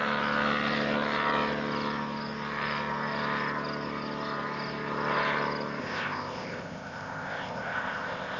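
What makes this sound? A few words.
ultralight airplane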